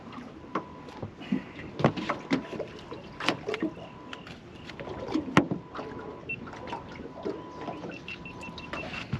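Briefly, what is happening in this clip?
Irregular knocks and clatters against a small fishing boat's hull and fittings as a hooked barramundi is landed and brought aboard.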